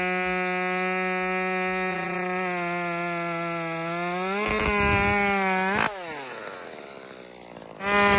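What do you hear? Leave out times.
Modified Echo 2511 top-handle chainsaw's small two-stroke engine running at high revs with a steady, high buzzing note.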